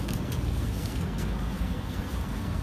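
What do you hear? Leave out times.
Steady low rumble throughout.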